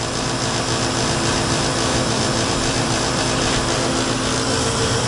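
Gas furnace running at its steady load after start-up, with burners lit and the indoor blower and inducer motors giving a steady hum and whir. The tone changes slightly near the end.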